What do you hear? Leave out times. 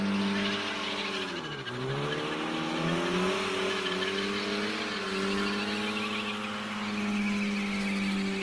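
Car drifting.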